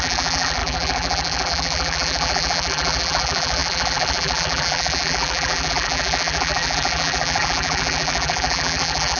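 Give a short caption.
Sawmill band saw running steadily while its blade cuts lengthwise through a timber plank fed along the table, with a fast, even throb from the machine's drive underneath. The high hiss of the cut strengthens and fades in stretches as the plank moves through.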